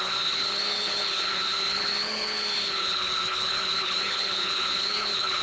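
Quadcopter's electric motors and propellers whining steadily while it hovers, heard through the onboard camera microphone over the analog video downlink with a constant hiss. The pitch wavers slightly up and down as the motors adjust.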